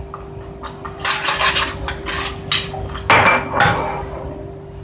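Wooden spoon stirring peanuts in salted water in a small steel saucepan, with light clicks and scrapes against the pan, then two louder knocks about three and a half seconds in.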